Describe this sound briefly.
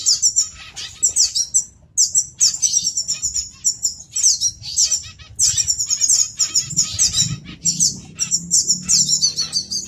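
Small aviary finches, Gouldian finches among them, chirping: many high, quick notes overlapping without a break.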